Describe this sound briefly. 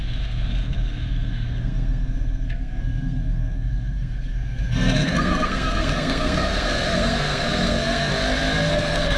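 Cammed 5.3-litre V8 of a GMC Sierra pickup accelerating hard, revving up through the gears: the engine note climbs and drops at each upshift.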